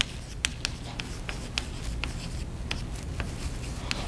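Chalk tapping and scratching on a blackboard as words are written: a string of short, irregular taps over a low steady hum.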